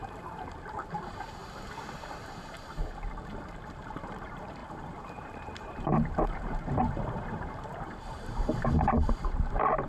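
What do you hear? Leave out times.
Scuba diver breathing through a regulator, heard underwater through a camera housing.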